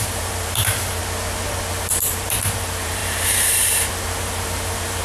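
A handful of separate clicks from computer keyboard keys and mouse buttons, spread a second or so apart, over a steady low electrical hum.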